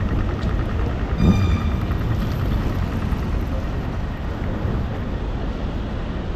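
Steady low rumble of city street traffic, with a brief high-pitched squeal about one and a half seconds in.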